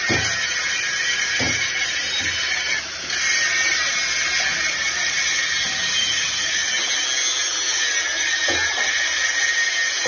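Handheld angle grinder grinding the steel of an excavator bucket, a steady high-pitched grinding whine that eases off briefly about three seconds in.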